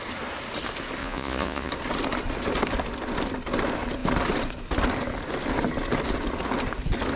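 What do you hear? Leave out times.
Mountain bike riding down a dirt trail: tyres rolling over dirt and roots, the bike clattering over bumps, and wind rushing on the microphone, all growing louder as speed builds.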